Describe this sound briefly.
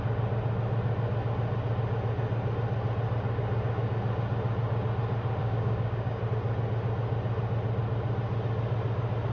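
Steady low engine drone of a large container ship passing on the river: an even, deep hum that does not change.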